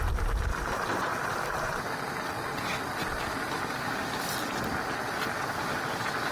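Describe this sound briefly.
Cream soup simmering and bubbling in a saucepan while a spatula stirs it, with some low knocks.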